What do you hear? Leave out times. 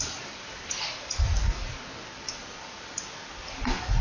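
Computer mouse clicks.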